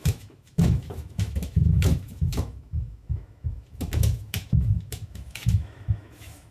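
A Dogue de Bordeaux puppy's claws clicking and paws thumping on a vinyl floor as she scrambles after a rubber ball: irregular clicks and knocks, the loudest about half a second in.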